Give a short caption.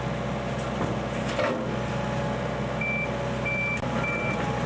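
Heavy equipment running steadily.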